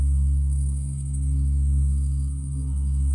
Mt Ithome Monastery, Messini, Greece - Black Seas Messene on Mt Ithome
Final performance of Tuned City Ancient Messene in front of the monastery on Mount Ithome, Black Seas Messene by Steve Bates (CA), ILIOS (GR), Nikos Veliotis (GR), mixed with the local crickets. Olympus LS10 with primo omnis.